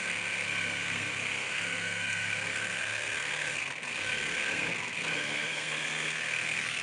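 Electric jigsaw cutting through a piece of tire rubber: a loud, steady motor whine that dips briefly in pitch twice around the middle as the blade loads up in the rubber.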